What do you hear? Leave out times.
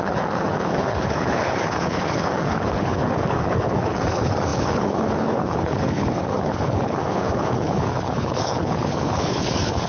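Steady wind rush buffeting the microphone on a moving motorcycle, with the bike's engine running underneath as it rides along a road.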